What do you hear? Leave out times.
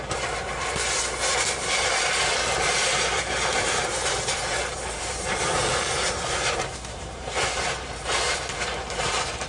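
Oxy-acetylene cutting torch hissing as it burns through the steel rivets that hold an engine mount perch to the truck frame. The hiss wavers unevenly, with a few short dips.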